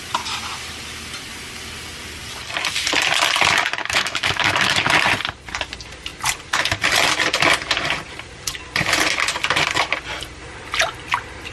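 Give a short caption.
Kitchen cooking sounds in several short takes: utensils scraping and clicking against a frying pan, and chopsticks swishing noodles in a glass bowl of water.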